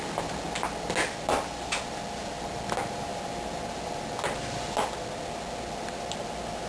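A few short, sharp clicks and taps at irregular moments, two close pairs the loudest, over a faint steady hum.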